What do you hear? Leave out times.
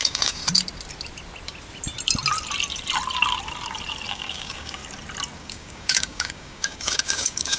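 Water being poured and dripping, with scattered clinks and knocks.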